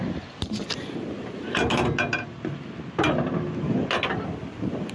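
Metal clicks and clunks from the engine hood latch and hood of a Caterpillar 316E excavator being opened by hand: a sharp click, a quick run of clatters about two seconds in, then single knocks.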